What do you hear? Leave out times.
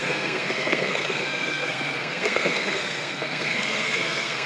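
Cordless drill turning a paddle mixer through a bucket of wet paper pulp and sawdust.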